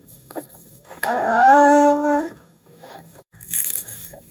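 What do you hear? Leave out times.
Baby gumming and biting a crunchy stick of food without teeth: small crunching and wet clicking sounds.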